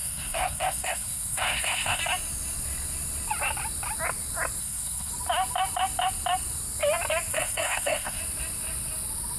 Frogs chirping, Insects called, Small ecological pool, Birds singing